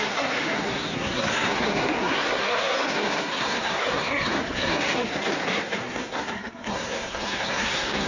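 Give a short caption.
Arrma Kraton RC monster truck driven hard in wet snow: a high motor whine that wavers up and down with the throttle over a heavy hiss.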